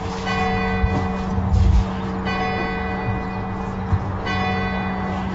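A bell tolling faintly and slowly, struck three times about two seconds apart, each strike ringing on. A dull low thump about two seconds in.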